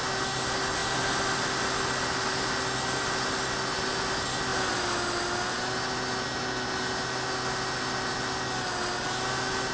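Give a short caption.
Electric motor and propeller of a radio-controlled model plane, heard from its onboard camera.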